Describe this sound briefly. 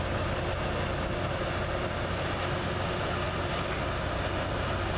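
Loram rail grinder train running across a steel truss railroad bridge: a steady rumble and roar.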